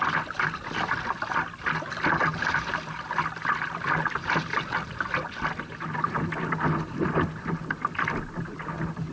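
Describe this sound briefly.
Water slapping and splashing against a kayak's hull in choppy water as it is paddled, with wind on the microphone.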